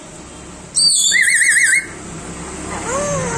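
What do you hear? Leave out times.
Black-capped lory whistling.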